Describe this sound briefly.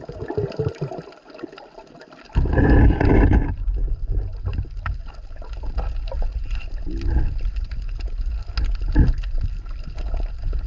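Water splashing and sloshing with scattered small knocks.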